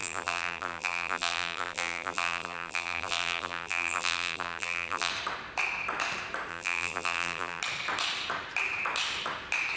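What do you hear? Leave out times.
Table tennis ball being hit back and forth in a long, fast rally.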